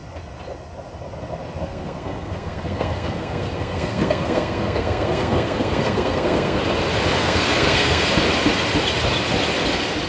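A train approaching and passing, its running noise building over several seconds, loudest about seven and a half seconds in, then easing off near the end.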